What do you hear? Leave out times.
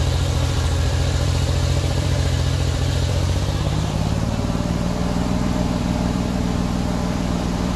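Engine of an antique circular-saw sawmill. Its pitch drops as the large blade bites into a pine log and stays low under load.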